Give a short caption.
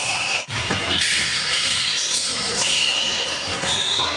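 A basketball bouncing on a hardwood gym floor during a game, with players' voices calling out, all echoing in the gymnasium.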